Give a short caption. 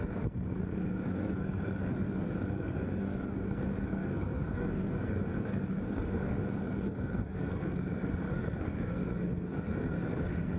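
GWS Slow Stick R/C airplane's electric motor and propeller droning steadily, heard from the camera on board, with wind rushing over the microphone.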